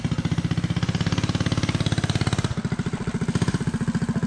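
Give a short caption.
Mini bike's small engine running steadily close by.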